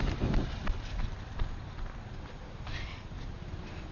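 Wind rumbling on the microphone, with a vehicle engine running in the background and a few sharp clicks.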